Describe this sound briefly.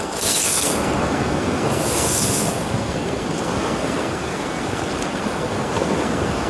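Surf washing on a pebble beach with wind, as a steady hiss.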